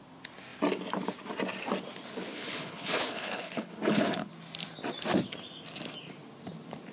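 Handling noise on a phone's microphone: irregular rustles, scrapes and knocks as the phone rubs against a shirt and fingers, loudest a little over two and a half seconds in.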